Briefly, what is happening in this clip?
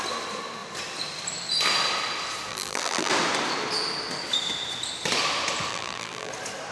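A badminton rally.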